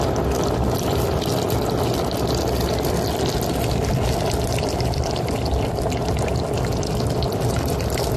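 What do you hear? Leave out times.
Pot of hare stew simmering: a steady watery bubbling from the liquid under the meat and vegetables, with a few small ticks and knocks.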